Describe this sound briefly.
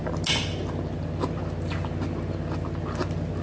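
Close-up chewing of crunchy iceberg lettuce, faint.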